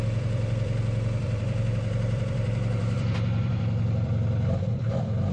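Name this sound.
truck engine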